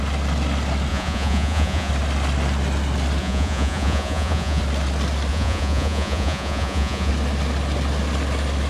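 Heavy rush of muddy water gushing out of a large flood-pump discharge pipe into a flooded ditch, over a steady low engine drone from the tractor driving the pump through its PTO, which is being sped up.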